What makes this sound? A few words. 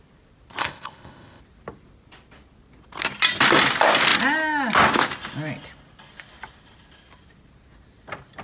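scissors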